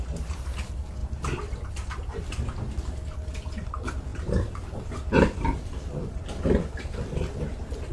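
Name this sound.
pig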